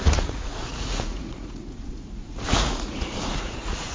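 Handling noise while the angler moves to the rod on the ice: a sharp knock a moment in, a fainter click, then a brief rustle and scuff of clothing and gear about two and a half seconds in.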